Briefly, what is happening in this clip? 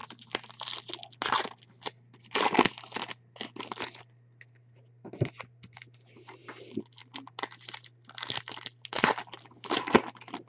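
Trading cards being handled and sorted: irregular short papery swishes and slides as cards are slid off a stack and dealt onto piles, over a faint steady low hum.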